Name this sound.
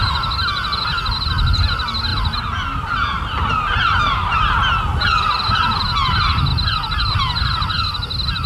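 cicada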